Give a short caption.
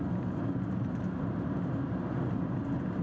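Steady road and engine noise heard from inside a car cruising through a long highway tunnel, a low, even rumble with no changes in pace.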